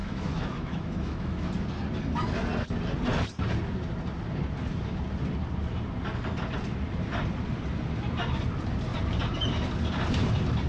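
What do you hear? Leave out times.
Daewoo BS106 city bus driving, heard from the front by the door: a steady engine and road rumble with frequent rattles and clicks. The rattling is the kind a front door makes when it is not fully shut.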